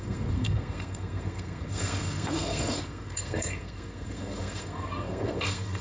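Small drinking glasses and dishes clinking and knocking during a meal, the sharpest clink with a brief ring a little under three and a half seconds in.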